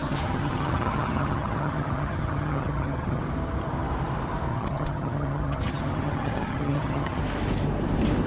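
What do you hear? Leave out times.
Steady rumble of road traffic crossing the bridge overhead, with occasional small clicks.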